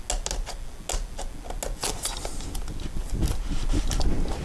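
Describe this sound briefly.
A sealed cardboard camera box being torn open by hand.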